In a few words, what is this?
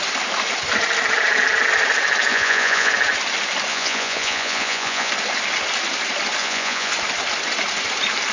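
frog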